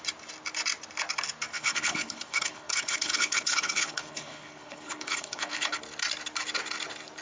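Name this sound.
ratchet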